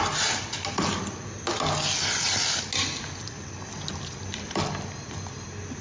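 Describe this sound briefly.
A spoon stirring and scraping through chopped fruit, sugar and water in a stainless steel saucepan, clinking against the pot.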